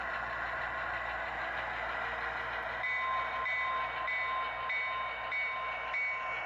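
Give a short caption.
Sound decoder (DCC sound) in an HO-scale Southern Pacific diesel switcher model, playing through its small onboard speaker.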